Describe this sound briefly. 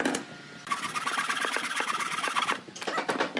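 Hand saws cutting pine boards: fast back-and-forth strokes of a long handsaw through a clamped stack of boards.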